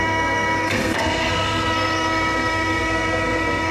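Soap stamping machine giving off a steady electrical whine, with two sharp clicks about a second in, a quarter second apart, while the mold is being fitted under the lowering cylinder.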